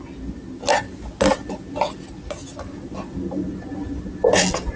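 Scissors snipping into a thin plastic bottle: a few sharp clicks of the blades about half a second apart, then a louder crackle and light knocks of the plastic bottle being handled about four and a half seconds in.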